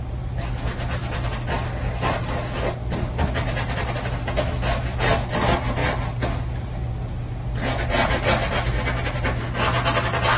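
Paintbrush scrubbing paint onto a canvas in short, quick strokes, busier in the last few seconds, over a steady low hum.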